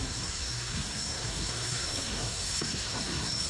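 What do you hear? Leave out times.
Steam locomotive letting off steam: a steady hiss over a low rumble.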